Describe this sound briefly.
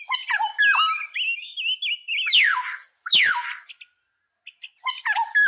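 Small aviary songbirds chirping in short repeated phrases of quick, sharply sweeping high notes.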